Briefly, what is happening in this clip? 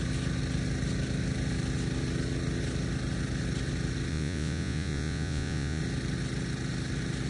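Steady drone of the irrigation pumps running under load, feeding a Nelson P150 big gun sprinkler, with a continuous high hiss over it.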